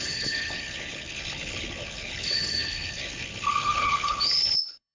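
A bicycle bell rings twice in quick succession, then rings twice again about two seconds later, over a steady hiss. Near the end come a couple of short whistle-like tones, one of them rising, and the sound then cuts off abruptly.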